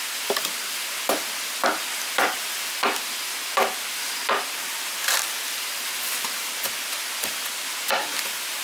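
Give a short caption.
A blade chopping wood.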